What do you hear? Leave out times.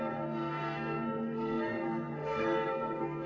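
Church bells pealing.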